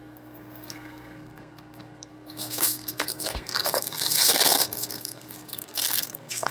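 Plastic shrink wrap being slit and peeled off a vinyl LP gatefold jacket, crinkling and crackling in several short bursts from about two and a half seconds in, loudest around the middle.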